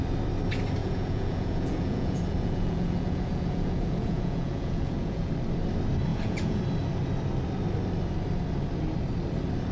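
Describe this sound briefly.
MAN NL 283 Lion's City city bus's diesel engine running as the bus drives, a steady drone with a few light clicks.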